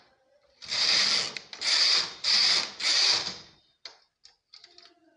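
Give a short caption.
Domestic flatbed knitting machine with its carriage pushed back and forth across the needle bed, a loud rattling clatter. It comes in three bursts of about four quick strokes each: rows being knitted between shaping steps. Between the bursts come faint scattered clicks as stitches are moved by hand to decrease one needle at each edge.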